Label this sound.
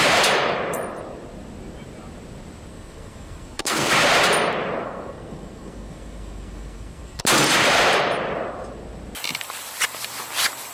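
rifle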